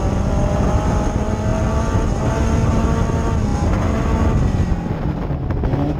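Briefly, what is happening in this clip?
Dirt-track race car engine heard from inside the cockpit, its pitch rising and falling through the turns of the oval.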